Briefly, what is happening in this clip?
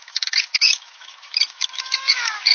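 Metal lathe being turned over slowly by hand, with clusters of dry clicking from the mechanism.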